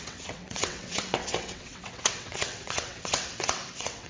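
A deck of tarot cards being shuffled by hand: a run of quick, irregular card flicks and slaps, several a second.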